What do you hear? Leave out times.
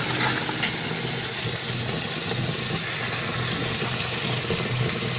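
Watery masala gravy sizzling and bubbling in a frying pan with stuffed brinjals, stirred with a wooden spatula, with a few light taps of the spatula against the pan.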